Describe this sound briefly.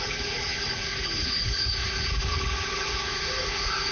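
Parrot Bebop 2 quadcopter's motors and propellers whirring steadily in flight, a faint even hum with a thin high whine.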